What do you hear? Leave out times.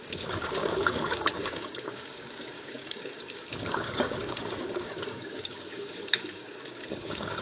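A scuba diver breathing through a regulator underwater: a short high hiss on each inhalation.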